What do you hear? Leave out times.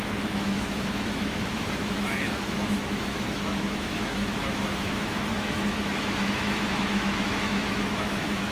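Electric arc furnace running on UHP graphite electrodes: a loud, steady electrical hum of the arc with a rough crackle.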